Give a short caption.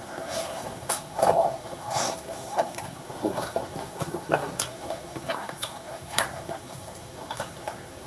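Close-miked eating: wet chewing and mouth smacks on fried puri bread and curry, with fingers squelching in curry gravy.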